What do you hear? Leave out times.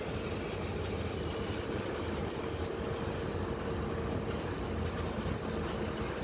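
Road traffic noise heard from a moving vehicle: a steady engine drone and tyre rumble.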